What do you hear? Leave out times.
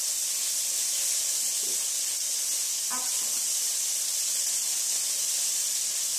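Small pieces of chicken breast frying in oil in a pan: a steady, even sizzle as they brown.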